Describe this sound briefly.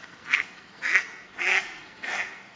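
Ducks quacking.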